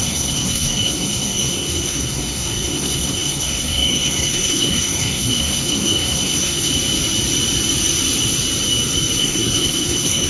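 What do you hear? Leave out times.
Jet turbine running steadily at an airport ramp.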